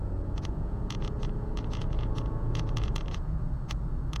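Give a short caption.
Engine and road rumble heard inside a moving car's cabin.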